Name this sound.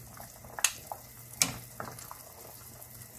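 boiling pot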